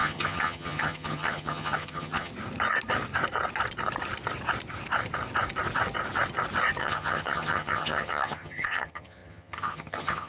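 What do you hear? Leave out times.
Mustard seeds being ground on a flat stone slab with a stone roller (sil-nora): quick, rhythmic back-and-forth rubbing strokes, stone scraping on stone.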